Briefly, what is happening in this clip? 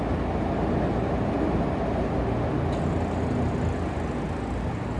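Electric train running past close below on the tracks.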